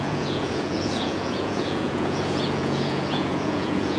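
Street ambience: a small bird chirping over and over in short falling notes, about twice a second, over a steady low hum and general street noise.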